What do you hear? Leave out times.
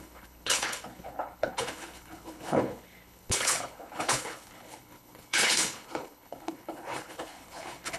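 Thin wooden spacer strips being worked loose from between pine boards and tossed onto a wooden workbench, clattering. About eight or nine separate knocks and rattles.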